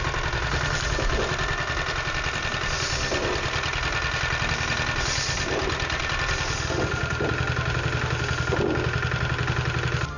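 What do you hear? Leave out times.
Small stationary engine running steadily, driving a roller machine that korai sedge stalks are being fed through. A few brief louder crackles come as stalks pass between the rollers.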